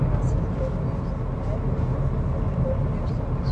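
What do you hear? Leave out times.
Steady low rumble of tyre and engine noise heard from inside a Honda Civic's cabin as it drives along at speed.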